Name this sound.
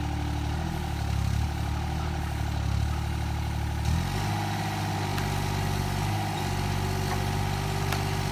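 engine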